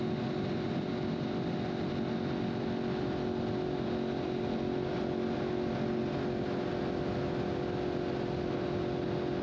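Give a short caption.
A 2015 Yamaha R1M's crossplane CP4 inline-four with an Akrapovic exhaust, running at steady, unchanging revs while riding, over a constant rush of wind and road noise.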